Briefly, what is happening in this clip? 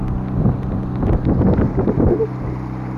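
A sailboat's engine runs at a steady low drone as the boat motors into a bay.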